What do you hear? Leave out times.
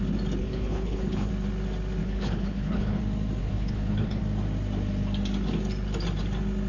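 LiuGong hydraulic excavator working its boom and bucket: the diesel engine runs steadily, its note shifting under hydraulic load.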